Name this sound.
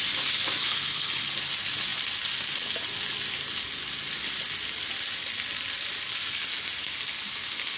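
frying onions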